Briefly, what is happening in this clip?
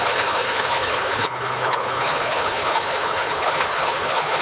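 Vertical bandsaw cutting a small steel fender-mount bracket: a steady rasping saw noise.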